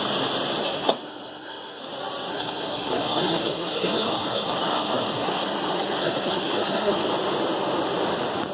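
Ribbon blender running, a steady mechanical rush as its helical ribbon agitator churns through a powdery mix. A sharp click comes about half a second in, after which the sound dips for a moment, and it dips again near the end.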